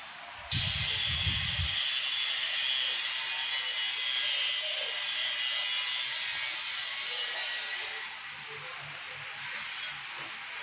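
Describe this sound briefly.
A few light knocks as the cabinet drawer is pushed shut.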